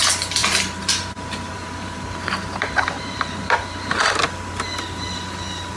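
A few light clicks and knocks of small cosmetic containers and a makeup brush being handled, the loudest nearly four seconds in, over a faint steady electrical hum.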